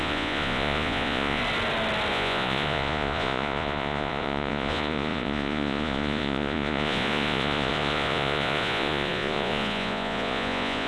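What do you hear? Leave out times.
Stock Yamaha FZ6 N's 600 cc inline-four engine, heard from on board at speed on a race track.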